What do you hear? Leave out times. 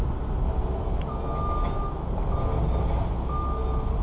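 New Holland L230 skid steer's diesel engine running under load while working stone.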